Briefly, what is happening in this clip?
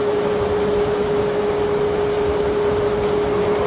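Steady hum of unloading machinery holding one constant mid-pitched tone, over an even rushing noise of alluvial sand draining through an opening in a barge hold's steel floor. A few faint ticks.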